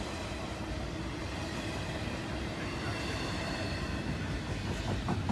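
Intermodal freight train rolling past: a steady rumble of steel wheels on rail, with a run of sharp wheel clicks over the rail joints starting near the end.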